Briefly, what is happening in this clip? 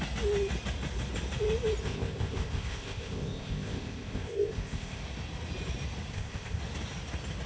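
A train passing close by: a deep rumble and a dense, steady run of wheel clicks over the rail joints.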